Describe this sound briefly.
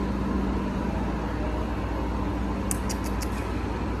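Steady low mechanical hum of a parking garage.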